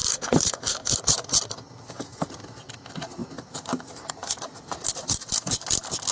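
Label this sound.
ratchet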